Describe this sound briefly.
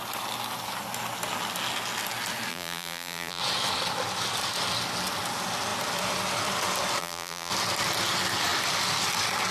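Electric model train running on its track: a steady whirring rattle of the locomotive and its wheels on the rails.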